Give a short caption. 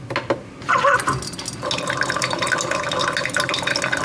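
Single-serve coffee maker brewing into a ceramic mug: a few clicks as the mug is set in place and the machine is started.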